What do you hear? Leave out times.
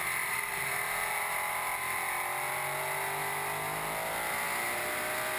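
Super sprint race car engine heard from the cockpit at racing speed.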